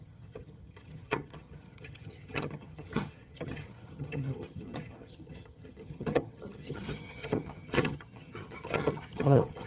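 Irregular light clicks and metallic knocks of a ratchet and socket being worked on a car horn's mounting bolt, which is not unthreading.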